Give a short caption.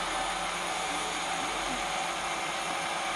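Handheld angle grinder with a thin cut-off wheel running and cutting through a steel motorcycle brake disc: a steady high motor whine over a grinding hiss.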